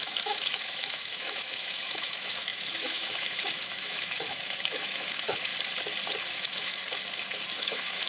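Garlic, ginger, scallions and red chilies sizzling steadily in hot oil and caramelised sugar in a nonstick wok. Wooden chopsticks stir them, with small scattered taps and scrapes against the pan.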